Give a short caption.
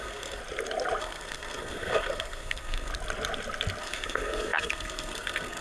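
Sea water lapping and sloshing in a rock cave, heard at the surface.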